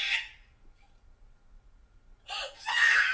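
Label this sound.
squawk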